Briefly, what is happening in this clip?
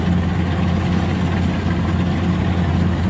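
Kubota DC-105X combine harvester's diesel engine running steadily while the machine cuts rice: an even, deep engine hum with a constant mechanical noise over it.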